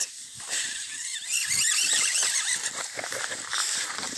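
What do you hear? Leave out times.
English bulldog making noises while walking on a leash over packed snow.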